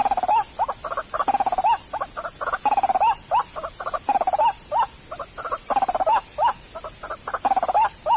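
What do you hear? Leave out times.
White-breasted waterhen (ruak-ruak) calling.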